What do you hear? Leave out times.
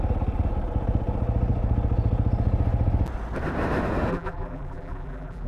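TVS motorcycle's single-cylinder engine idling with a steady, rapid beat.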